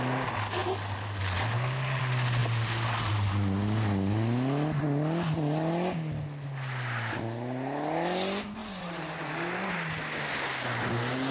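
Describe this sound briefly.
Audi A4 quattro rally car driven hard on a snowy, muddy stage, its engine revving up and dropping back over and over through gear changes and lifts.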